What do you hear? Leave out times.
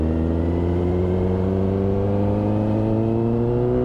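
Kawasaki ZX-10R inline-four sport bike with a loud aftermarket exhaust, accelerating with the engine note rising steadily through a gear.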